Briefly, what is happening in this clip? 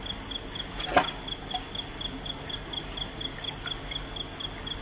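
Air bubbling and water splashing in an aerated koi tank over a steady low pump hum.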